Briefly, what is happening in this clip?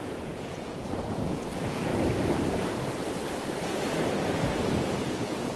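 Wind and sea waves heard from the deck of a sailboat under way, with wind rumbling on the microphone.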